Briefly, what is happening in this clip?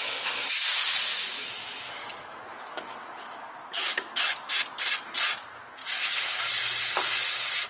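Repeated hissing blasts of aerosol brake cleaner and a compressed-air blow gun, some long sprays and some runs of short quick puffs, cleaning dirt from around the base of the fuel injectors so it does not fall into the engine.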